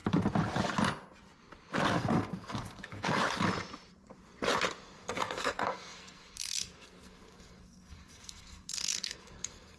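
Hard plastic tackle box with cantilever trays being opened and shut, its trays knocking and the small metal and plastic tackle inside rattling. It comes in about six short clattering bursts.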